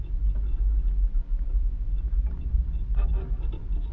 Sirutėnai, Lithuania, rusty barbed wire
A fragment od barbed wire, probably even from soviet times. Contact microphones recording.